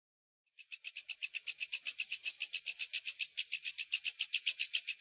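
A high, rapid chirring made of about eight short pulses a second. It starts about half a second in and swells louder over the next second, then holds steady.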